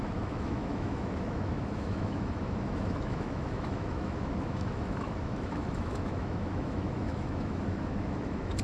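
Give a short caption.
Steady rush of water pouring over a dam spillway and running past the rocks, with wind buffeting the microphone.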